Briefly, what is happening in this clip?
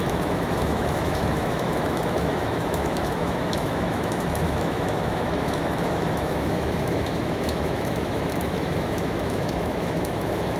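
Steady rain falling: a continuous even hiss with scattered sharp drop ticks.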